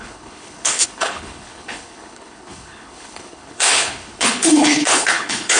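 Sharp knocks and taps: two light ones about a second in, then a louder run of about six in quick succession in the second half.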